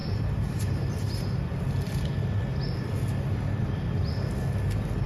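Meat being torn and shredded apart with the fingers: faint irregular crackly tearing and small clicks over a steady low hum.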